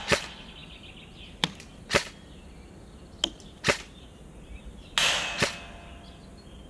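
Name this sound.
airsoft gun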